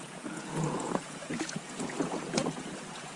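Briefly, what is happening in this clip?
Someone wading through shallow river water.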